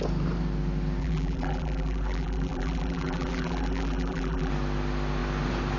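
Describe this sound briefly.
Steady low electrical hum with a stack of overtones.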